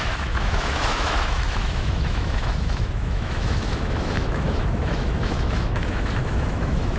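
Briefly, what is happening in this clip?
Wind buffeting a GoPro's microphone while skiing downhill, a steady low rumble, with the hiss of skis scraping over firm, tracked-up snow.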